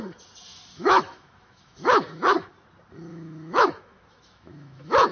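German shepherd barking loudly and angrily: about seven sharp barks at uneven intervals, some in quick pairs.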